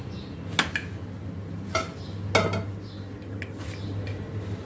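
Stainless-steel pressure cooker being closed and its weight set on the vent: about four sharp metal clinks with a short ring, over a steady low hum.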